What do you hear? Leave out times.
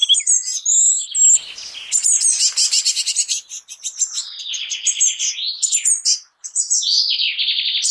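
A songbird singing.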